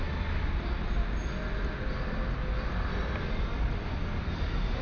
Xinbeitou Branch Line, Taipei - Walking beneath the track
Walking beneath the track, from MRT station, Traffic Sound, Motorcycle Sound, Trains traveling through, Clammy cloudy, Binaural recordings, Zoom H4n+ Soundman OKM II
Taipei City, Taiwan, 10 February 2014, ~21:00